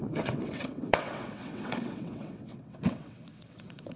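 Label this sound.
snowboard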